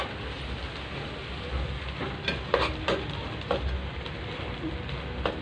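A spoon stirring lentils, tomato and mint frying in a pan, over a steady sizzle. About half a dozen sharp clacks of the spoon against the pan, bunched around the middle.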